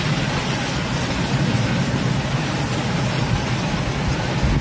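Heavy storm rain falling hard in strong wind: a steady hiss, with a low rumble of wind buffeting the microphone.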